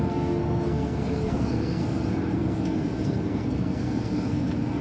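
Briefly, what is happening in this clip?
Diesel engine of a JCB 4CX backhoe loader running steadily while the machine drives along, heard from inside the cab, with a whine that slowly rises and falls in pitch.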